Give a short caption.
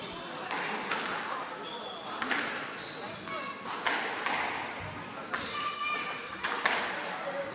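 Squash rally in a hall.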